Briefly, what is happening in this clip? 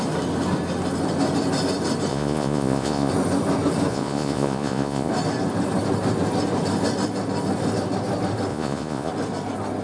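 1904 open-sided electric tramcar running on its rails.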